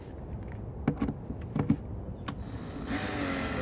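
Screwdriver tightening the long T25 screws that hold the air filter housing cover: a few light clicks, then about three seconds in a steady mechanical whirring rasp for about a second and a half as a screw is driven home.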